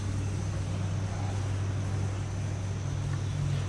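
Steady low background hum with a faint, constant high whine and no distinct events: room tone of a room with running machinery.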